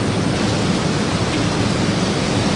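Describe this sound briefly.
Steady rain falling on a pool's surface and the surrounding foliage: a dense, even hiss that swells and eases slowly.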